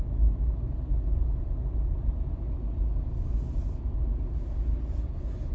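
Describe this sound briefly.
Low rumble of a jet airliner's engines as it rolls away down the runway, fading slowly.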